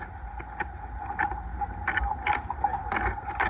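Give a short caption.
A boat on choppy open water: a steady engine whine over a low rumble.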